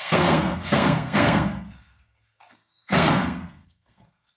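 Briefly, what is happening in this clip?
Cordless drill run in several short bursts while working on the baseboard wiring.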